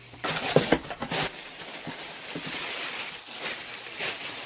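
Plastic air-cushion packing being pulled out of a cardboard shipping box, crinkling and rustling. The loudest crackles come in the first second and a half, then a softer rustle continues.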